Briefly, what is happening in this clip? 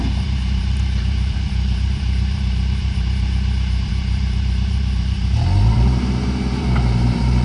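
Case 580 Super M backhoe's four-cylinder diesel engine idling.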